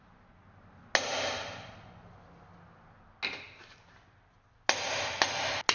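Five hammer blows on a bearing-race driver, seating a bearing race into the rear AAM 11.5 differential housing; each strike rings out metallically, one near the start, one in the middle and three close together near the end.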